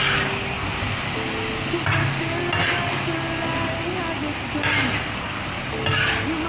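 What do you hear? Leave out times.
Perforated metal spatula scraping and stirring chicken masala in a tawa, over a steady sizzle of frying oil: the masala is being fried down until the oil separates.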